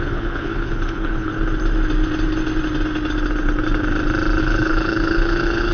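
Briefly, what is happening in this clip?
Yamaha Banshee ATV's 350cc twin-cylinder two-stroke engine with Toomey T5 pipes, under way on a dirt road.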